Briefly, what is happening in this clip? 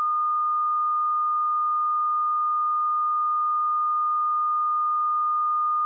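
Steady line-up test tone played with SMPTE colour bars on a videotape leader: one pure, unwavering pitch, the reference tone for setting audio levels.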